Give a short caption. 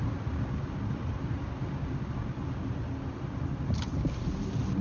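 Car engine and road noise heard from inside the cabin while driving, the low engine hum swelling and easing several times.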